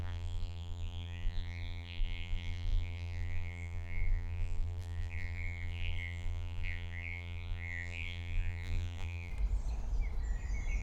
Königsheide, Berlin - forest ambience at the pond
11:00 drone, frogs, voices, fluttering wings, woodpecker
Deutschland, 23 May 2020